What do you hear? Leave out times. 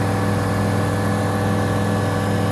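Flight Design CTLS light-sport airplane's Rotax 912 four-cylinder engine and propeller running steadily in cruise, heard from inside the cabin as a constant hum with a low steady pitch.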